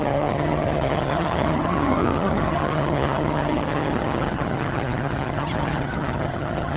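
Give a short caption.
Proboat Blackjack 42 RC boat's brushless motor and CNC three-blade prop whining at speed, the pitch wavering up and down with throttle and waves, over the rush of water and wind on the hull-mounted camera.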